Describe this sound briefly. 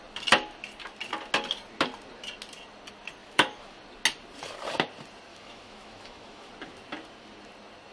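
A long-handled metal scoop stirring and shovelling charcoal in metal bucket stoves: irregular scrapes and clinks of metal against the coals and the stove's steel rim, with a few sharper knocks.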